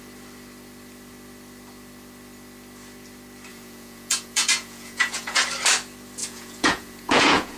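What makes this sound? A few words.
handled objects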